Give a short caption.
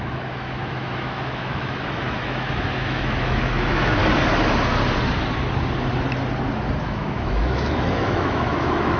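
Street traffic: several vehicles passing one after another, each rising and fading, over a steady low hum.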